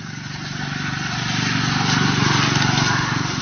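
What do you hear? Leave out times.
An engine passing by.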